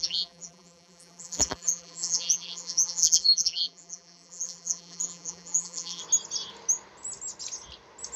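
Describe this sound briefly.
Black-capped chickadees chirping and calling in quick high notes, almost without pause.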